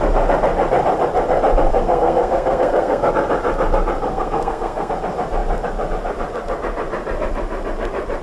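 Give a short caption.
GWR 'King' class four-cylinder 4-6-0 steam locomotive hauling an express.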